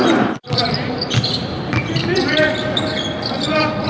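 Game sound from the court: a basketball bouncing on the hardwood floor in scattered knocks, with faint players' voices calling out.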